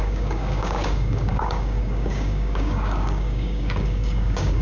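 Scattered light clicks and knocks of things being handled on a kitchen counter, over a steady low hum.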